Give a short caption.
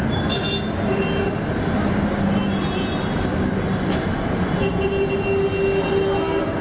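Steady, loud traffic din with scattered short horn toots and voices over it, starting suddenly after a brief silence.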